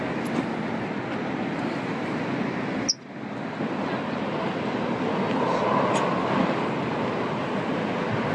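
Steady outdoor street ambience: wind on the microphone and distant traffic noise, with a sharp click and a brief drop in level about three seconds in.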